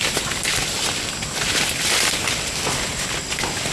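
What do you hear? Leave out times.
Leaves and branches rustling and crackling as rose apples are pulled from the tree by hand.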